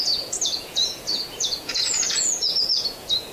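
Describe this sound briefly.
Small songbirds chirping in a spruce forest: bursts of high, thin, quick falling notes, several groups of them with short pauses in between, over a faint steady background.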